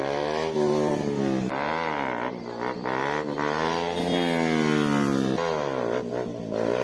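Motorcycle engine revving hard and falling back again and again, its pitch climbing and dropping every second or two, as the rider works the throttle to hold a wheelie.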